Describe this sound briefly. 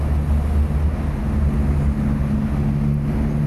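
Steady traffic noise from a busy toll road.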